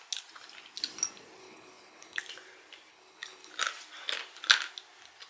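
Roasted peanuts being chewed with the mouth close to the microphone: irregular sharp crunches, the loudest about four and a half seconds in.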